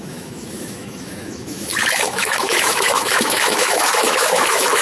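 A hand swishing and scrubbing a small plastic toy animal in a basin of soapy water: irregular splashing and sloshing that starts suddenly about two seconds in and keeps going.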